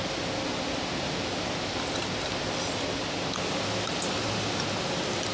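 Steady hissing restaurant background noise with a faint low hum, and a few light utensil clicks in the second half.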